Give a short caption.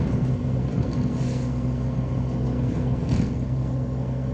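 MAZ-203 city bus under way, heard from inside the passenger cabin: a steady engine drone with frequent clicks and rattles.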